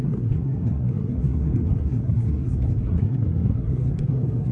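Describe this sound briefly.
Steady low rumble of airliner cabin noise inside a Lufthansa Airbus A330-300, the drone of engines and airflow.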